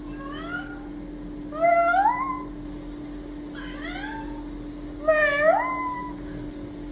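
Long-haired cream cat meowing over and over, four or five separate meows that each rise in pitch. The loudest come about one and a half and five and a half seconds in.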